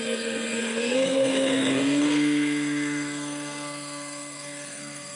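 Multiplex Mentor RC model plane's electric motor and propeller whining as it throttles up for takeoff, the pitch stepping up twice in the first couple of seconds. The steady whine then fades slowly as the plane flies off.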